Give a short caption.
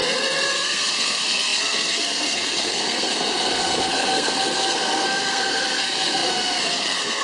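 Zip-line trolley (a Petzl tandem pulley) rolling down a galvanized steel cable with a loud rushing hiss. Its whine climbs steadily in pitch as it picks up speed.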